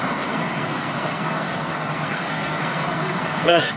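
Steady outdoor background noise: an even hiss with a low hum beneath it.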